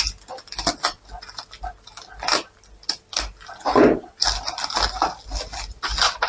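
Clear plastic mailer bag crinkling and crackling as it is slit open with a folding knife and pulled apart by hand, a run of short sharp crackles with one louder thump about four seconds in.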